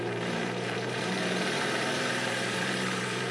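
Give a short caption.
Main battle tanks running flat out down a drag strip.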